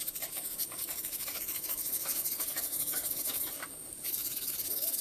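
Toothbrush bristles scrubbing foamy scale-remover cleaner on a motorcycle engine's crankcase: quick, rhythmic wet scratching strokes, with a brief pause about four seconds in.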